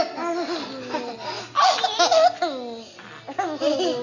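Baby laughing, in three short bouts.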